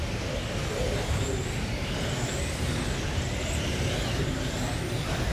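Electric 1/12-scale GT12 radio-controlled cars racing on a carpet track, their motors whining up and down as they accelerate and brake, over the echoing hum of a large hall. A sharp click comes near the end.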